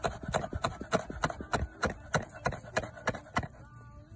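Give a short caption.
Chef's knife chopping green chillies and bell peppers on a wooden cutting board.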